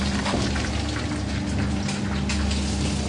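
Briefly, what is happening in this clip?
Chicken legs frying in hot oil in a pan: a steady sizzle with many small scattered crackling pops, over a low steady hum.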